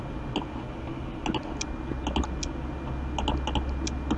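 Scattered clicks of a computer mouse and keyboard, some coming in quick pairs, with about a dozen in all.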